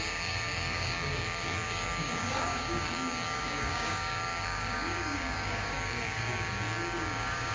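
Cordless electric hair clipper running with a steady buzz as it is drawn up through short hair on the side of the head, cutting a fade.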